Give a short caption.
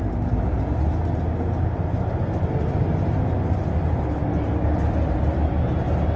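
Articulated city bus driving at speed, heard from the driver's cab: steady engine and road noise with a faint whine that rises slowly in pitch.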